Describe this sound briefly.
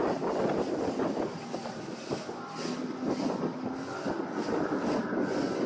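A Nitro fish-and-ski boat under way on choppy water: a steady outboard motor rumble mixed with irregular louder surges as the hull slaps through the waves, and wind on the microphone.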